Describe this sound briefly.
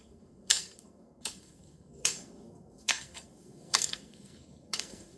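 A long-handled hoe chopping into hard ground.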